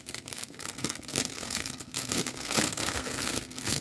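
Clear plastic packaging bag crinkling as it is handled and worked open by hand, an irregular crackle that keeps going.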